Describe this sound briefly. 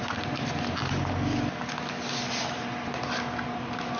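Clear plastic food tubs being handled.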